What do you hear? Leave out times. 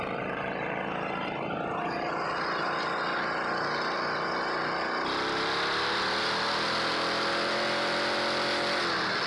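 Riding lawn mower engine running steadily under way, heard from close by on the machine.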